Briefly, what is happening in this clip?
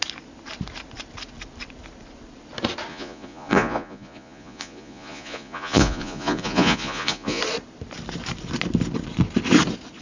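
Small machined aluminum bolt, nut and cap being handled on a wooden workbench: scraping and rustling as parts are turned and a rolled banknote is handled, with scattered sharp clicks and knocks as metal pieces are set down.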